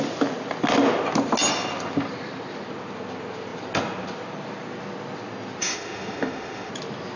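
Pop-riveting by hand at a bench: a few sharp metallic clicks and clinks from the hand rivet gun and loose rivets, the two loudest close together about a second in, then scattered lighter clicks.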